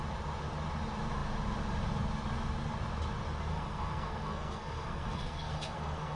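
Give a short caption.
Steady low rumble.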